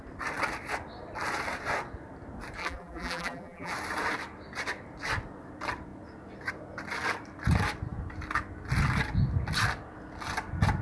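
Steel trowel scraping and spreading wet cement render over a concrete slab edge, in short, irregular strokes about two a second. A few low thumps come in the second half.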